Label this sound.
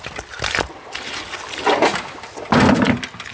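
thud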